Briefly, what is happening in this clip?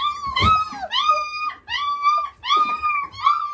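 A three-week-old Mioritic shepherd puppy crying.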